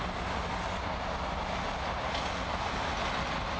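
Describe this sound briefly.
Jet airliner engines on the runway.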